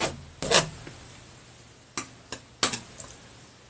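Palette knife scraping oil paint onto a canvas in short, choppy strokes: two scrapes in the first second, then a quick run of four or five starting about two seconds in.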